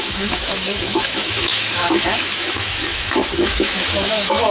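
Food sizzling in a hot pan while being stirred, with a steady hiss and the spoon knocking and scraping against the pan. A brief pitched sound comes near the end.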